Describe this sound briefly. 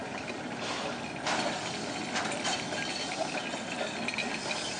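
Narrow-gauge railroad cars rolling slowly past, the steel wheels rumbling steadily on the rails with several sharp clanks and clicks from the running gear and couplings.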